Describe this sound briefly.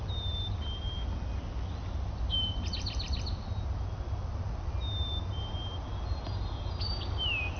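Several songbirds singing in the dawn chorus, short repeated phrases and trills from different birds, over a steady low rumble.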